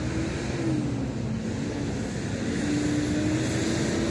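Road traffic running by: a steady rumble with a motor hum that rises and falls twice as vehicles pass.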